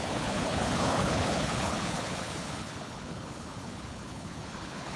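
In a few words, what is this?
ocean waves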